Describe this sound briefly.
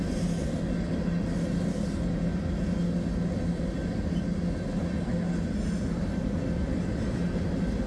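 Freight train's open-top cars rolling past at a grade crossing: a loud, steady rumble of steel wheels on rail with an unbroken low hum.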